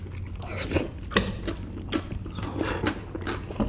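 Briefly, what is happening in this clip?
Several people eating spicy mixed noodles and dumplings: slurping noodles, chewing, and chopsticks knocking on bowls, in scattered short sounds.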